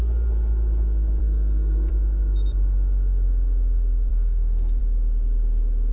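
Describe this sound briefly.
Mitsubishi Lancer Evolution VII's turbocharged 4G63 inline-four with a Kakimoto Kai Regu06&R exhaust, heard from inside the cabin, idling fast just after start-up, its pitch settling slowly lower.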